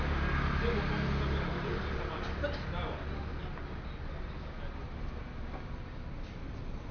Kangle Rd., Yilan City - Coffee shop
Coffee shop on the roadside, Traffic Sound, Tourist
Sony PCM D50+ Soundman OKM II